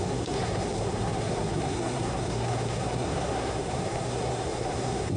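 Steady engine drone with a constant hum, and a short low thump near the end.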